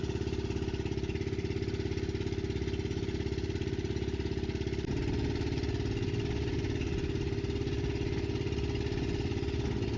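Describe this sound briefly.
Small engine of an outrigger banca running steadily under way.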